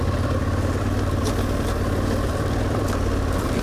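KTM 1290 Super Adventure's V-twin engine running steadily at low, even revs under way, with a couple of faint ticks.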